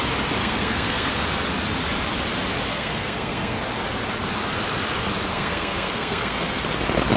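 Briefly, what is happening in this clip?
Heavy rain falling steadily, a dense even hiss.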